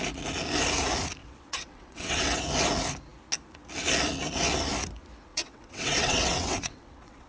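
Round chainsaw file rasping across a steel chain cutter tooth through a roller filing guide, about five steady strokes of about a second each with short pauses between, sharpening the chain tooth by tooth.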